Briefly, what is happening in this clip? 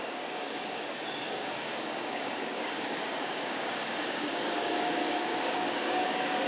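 Motor traffic passing by.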